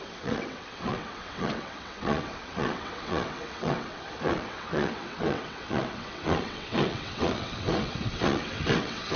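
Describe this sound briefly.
Saddle-tank steam locomotive No. 15 working towards the station.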